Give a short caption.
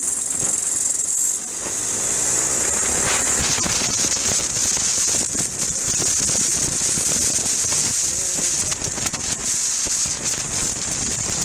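Rotax Max 125 cc two-stroke kart engines revving, the pitch rising and falling as the karts accelerate and lift, over a steady high hiss.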